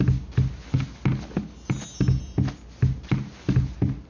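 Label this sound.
drum beat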